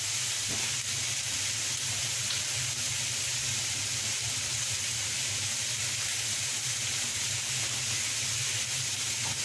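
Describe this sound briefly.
Pumpkin and long beans sizzling steadily as they are stir-fried in a wok, with a wooden spatula now and then scraping and tossing them against the pan.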